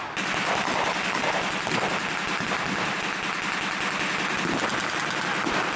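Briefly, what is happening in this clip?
Sustained blank gunfire from a mock battle: rapid machine-gun bursts mixed with rifle shots.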